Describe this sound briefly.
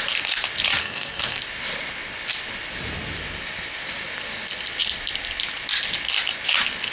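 Foil football trading-card pack wrappers torn open and crinkled by hand, in scattered bursts of crackling with quiet gaps between.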